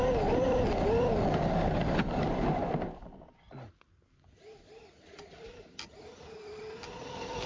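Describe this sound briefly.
Traxxas Unlimited Desert Racer RC truck running, its electric motor whining and wavering up and down in pitch with the throttle.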